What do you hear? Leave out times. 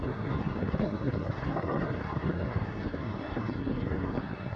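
Two vintage helicopters, a Westland Wessex and a Westland Whirlwind, flying past together overhead.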